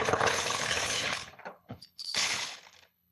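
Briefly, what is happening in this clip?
Metal Meccano construction-set parts rattling and clinking.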